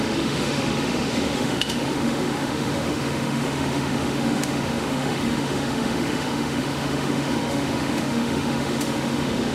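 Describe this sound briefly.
A steady mechanical hum runs throughout. Over it come a few faint metal clicks as pliers bend the wire loop of a small steel pendant held in tongs on an anvil.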